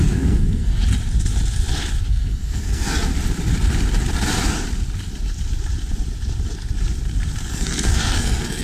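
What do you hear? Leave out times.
Wind buffeting the microphone of a skier's action camera during a downhill run, a steady low rumble, with the hiss of skis scraping over hard-packed piste snow swelling several times in the turns.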